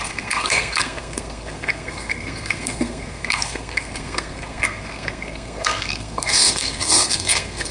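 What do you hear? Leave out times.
Close-up eating sounds: chewing grilled beef short rib and rice vermicelli, with many small wet mouth clicks.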